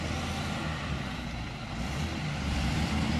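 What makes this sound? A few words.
truck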